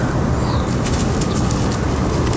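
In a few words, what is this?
dry grass rustling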